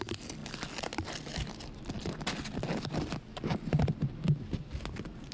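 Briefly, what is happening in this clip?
Long fingernails and a thin white strip scratching and rubbing on a foam microphone cover, close to the microphone.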